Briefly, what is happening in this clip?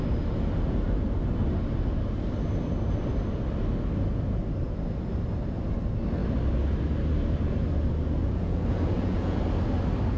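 A car driving slowly: a steady low rumble of engine and tyres on the road.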